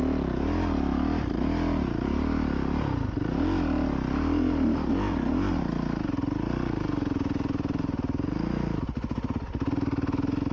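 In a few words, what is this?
motorcycle engine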